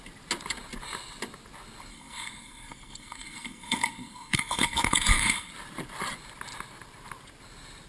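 Handling knocks in a small aluminum fishing boat: scattered light clicks, then a loud clatter of several sharp knocks lasting about a second, about halfway through.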